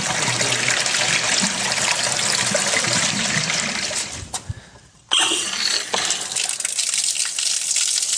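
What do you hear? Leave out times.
Water rushing out of a braided stainless supply hose into a plastic bucket as air is bled from a freshly plumbed line.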